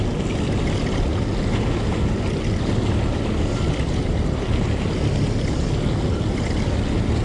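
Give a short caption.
A 50-horsepower outboard motor running steadily with a low hum, under the rush of water along the boat and wind buffeting the microphone.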